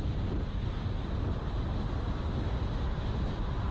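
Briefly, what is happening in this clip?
A car driving steadily, with continuous low road rumble and wind noise and a faint steady high tone.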